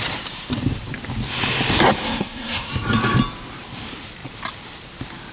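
A grazing herd of blue wildebeest and zebra: scattered low, short animal calls, with a louder short burst a little over one and a half seconds in.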